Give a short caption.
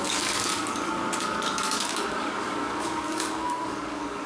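Kärcher K 55 cordless electric broom running, its motor-driven rotating brushes whirring steadily.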